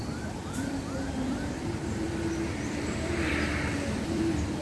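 A motor engine running with a steady low drone whose pitch shifts a little, joined in the first second and a half by a run of short rising chirps.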